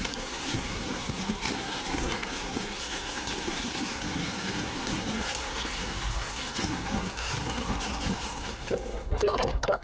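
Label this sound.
garden hose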